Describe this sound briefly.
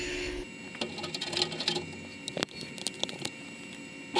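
Small wood lathe running with a pen blank on its mandrel. First comes a rough scraping noise of a tool on the spinning blank.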